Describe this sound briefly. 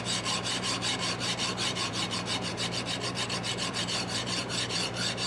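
Hand file rasping back and forth over the steel head of a Bostitch 22 oz claw hammer in quick, steady strokes, taking out nicks.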